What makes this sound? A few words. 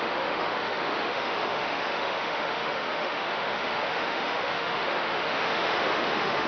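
ocean waves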